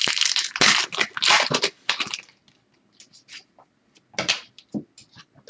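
A trading-card pack wrapper torn open and crinkled in the hands, crackling for about the first two and a half seconds, followed by a few faint clicks as the cards are handled.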